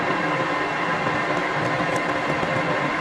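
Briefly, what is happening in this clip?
Metal lathe running steadily, its motor and spindle gearing giving an even hum with a steady whine.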